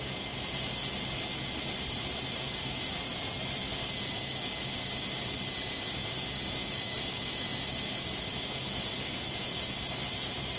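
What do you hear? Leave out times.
A power drill runs steadily with a high whine as it bores a pilot hole into a seized, broken cam plate bolt to take a screw extractor.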